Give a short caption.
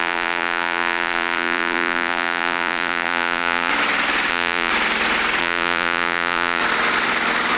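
Single-cylinder diesel engine of a công nông farm tractor-cart running steadily as the machine is driven.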